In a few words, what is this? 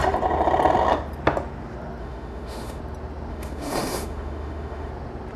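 chopsticks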